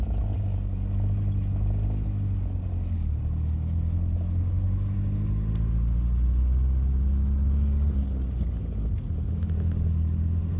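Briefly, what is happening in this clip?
Car engine and road rumble heard from inside a moving car's cabin, the engine note drifting up and down with speed.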